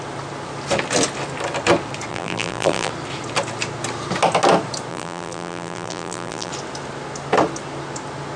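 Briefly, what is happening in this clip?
Knife quartering a dressed squirrel on a plastic cutting board: irregular sharp clicks and knocks of the blade against the board and through the joints.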